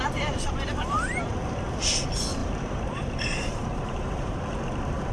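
Steady road and engine rumble inside a car's cabin while it drives at highway speed, with brief faint voices over it.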